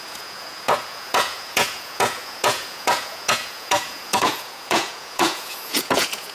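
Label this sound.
chopping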